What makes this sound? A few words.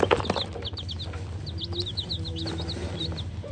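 chick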